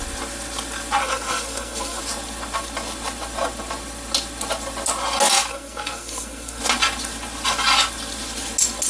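A laptop's metal bottom cover being pried loose with plastic prying tools: scattered clicks and short scrapes as the cover's edge comes free, the loudest a sharp snap about halfway through.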